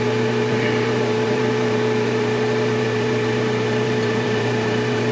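VEVOR 3/4 HP refrigerant recovery machine running steadily, its motor humming at a constant pitch as it draws a vacuum on a car's A/C system. It's really not that loud.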